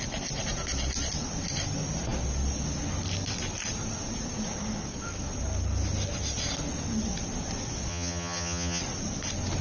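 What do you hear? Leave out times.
Nail file scraping across the tips of natural fingernails in bursts of quick short strokes, squaring off the nail edges. A faint steady high hiss sits under it.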